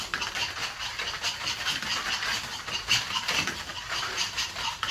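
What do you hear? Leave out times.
Small dogs' feet pattering and scuffing on a play mat: many quick, light, irregular taps and scratches.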